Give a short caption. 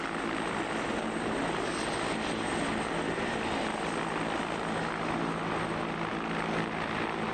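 Firefighting helicopter running on the ground close by: a loud, steady turbine and rotor noise.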